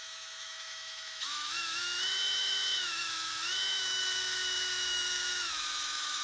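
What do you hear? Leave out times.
A DeWalt 18V brushless cordless drill whines as it bores into a wooden handle blank, its pitch stepping up and down with the trigger.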